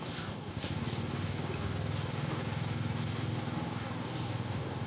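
An engine running with a steady low pulsing, growing louder about a second in.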